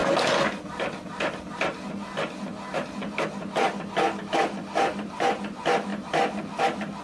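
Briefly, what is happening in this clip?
Epson WorkForce WF-2910 inkjet printer printing a test page. A burst of motor noise as the paper is taken in.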